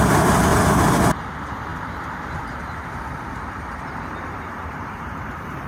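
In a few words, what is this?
balloon burner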